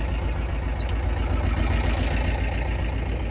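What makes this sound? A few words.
tractor engine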